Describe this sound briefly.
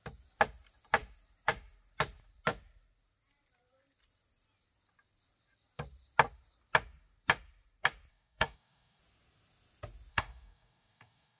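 Hammering on a coop wall of wooden poles with a wooden-headed mallet.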